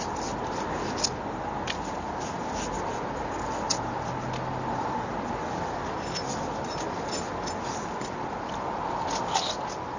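Knife peeling and cutting a fresh pear: a scatter of short scraping and slicing clicks over a steady background hiss.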